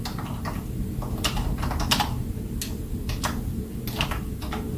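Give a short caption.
Typing on a computer keyboard.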